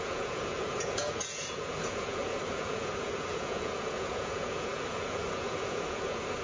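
Thick curry gravy simmering and sizzling in a pan on a gas hob, a steady hiss as the base gravy reduces and caramelizes with the oil rising to the top. A few light clicks of the pan or a utensil come at about a second in.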